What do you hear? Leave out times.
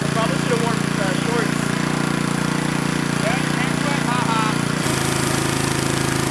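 Small gas engine of a pressure washer running steadily while its wand sprays water onto a wheel to blast off old plastidip and paint.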